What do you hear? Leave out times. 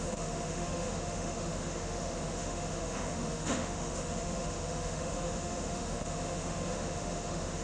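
Truck crane's engine and hydraulics running with a steady hum and whine.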